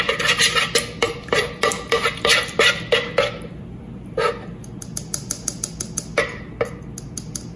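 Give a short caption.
Metal spoon stirring a cornstarch-and-water mix in a mixing bowl, scraping against the bowl in bursts of rapid strokes with a few short pauses, as the mix thickens into oobleck.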